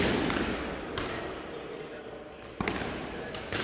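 Sparring swords striking shields and each other in a sword-and-shield bout: a loud knock at the start, two more within the first second or so, then a quick pair about three seconds in, each echoing in a large hall.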